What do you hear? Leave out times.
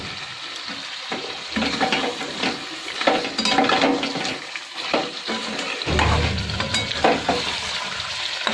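Chicken curry frying in a metal kadai with a steady sizzle, while a flat metal spatula stirs and scrapes it. Irregular clinks and scrapes of metal on the pan run throughout.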